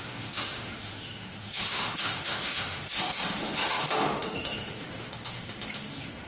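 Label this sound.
bird wings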